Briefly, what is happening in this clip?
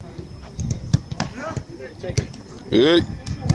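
A football being kicked and caught during goalkeeper drills: sharp, scattered thuds of the ball on boots and gloves.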